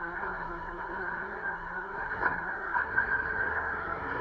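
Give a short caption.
Motorcycle engine running at road speed, heard from the bike itself together with road and wind noise.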